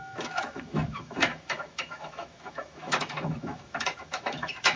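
Irregular metal clicks and clinks as the chain on a trailer hitch's spring bar is handled and reset to a shorter length, four links showing.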